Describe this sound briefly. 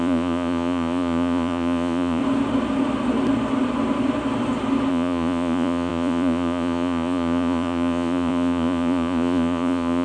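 Lampworking torch burning steadily, a constant loud rushing hum with a low steady tone.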